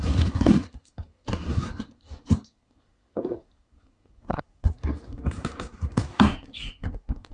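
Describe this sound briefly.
A cardboard shipping box being opened by hand: packing tape tearing, cardboard flaps scraping and knocking, with irregular rustles and thumps.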